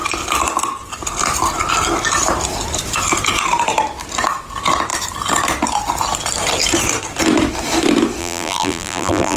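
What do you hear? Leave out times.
Ice chunks bitten and chewed close to the microphone: a rapid series of crisp cracks and crunches.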